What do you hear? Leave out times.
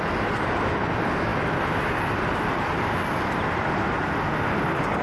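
Boeing 767-300ER jet engines as the airliner lands and rolls out on the runway.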